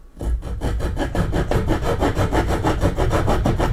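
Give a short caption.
Saw blade of a Leatherman Super Tool 300 multitool cutting through a dry, fairly soft wooden branch about 3 cm thick.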